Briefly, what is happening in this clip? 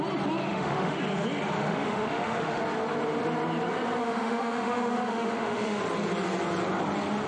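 A pack of dirt-track stock cars racing together, many engines running hard at once at a steady, loud level. Several engine pitches overlap and waver up and down as the cars lift and get back on the throttle through the turn.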